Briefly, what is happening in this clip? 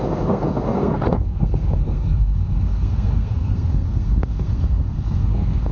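Wind buffeting the microphone of a camera mounted on a moving road bike, a steady rush with some tyre noise from the tarmac.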